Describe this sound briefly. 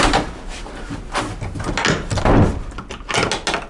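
A run of thuds and knocks from a door being handled, with rattling noise in between.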